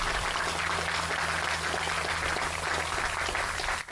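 Audience applauding: dense, steady clapping that cuts off suddenly at the end, over a steady low hum.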